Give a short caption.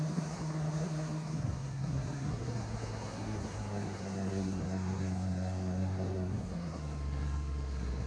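Boat engine running under way.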